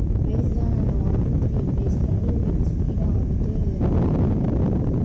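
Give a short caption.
Rechargeable table fan running, its airflow buffeting the microphone as a steady low rumble of wind noise.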